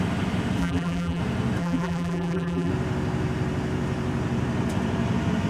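Steady mechanical hum from the pickup's on-board air compressor running to charge its air tank, with a few faint ticks.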